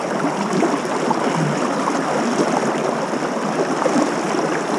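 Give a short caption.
Small fast river rushing steadily over a shallow stony bed.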